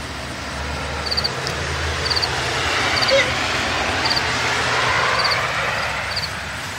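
A cricket chirping steadily, short pulsed trills about once a second, while a passing car's noise swells and fades in the middle.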